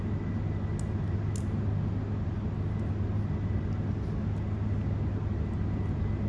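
Steady low background hum and rumble, with two faint clicks about one and one and a half seconds in.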